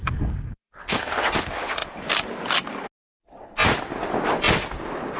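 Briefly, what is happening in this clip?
Shotguns firing at waterfowl, about nine sharp shots in two quick strings with a short break between them.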